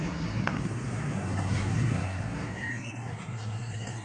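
A low, steady rumble that swells about one and a half seconds in and eases off, with a short sharp click about half a second in and a few faint bird chirps over it.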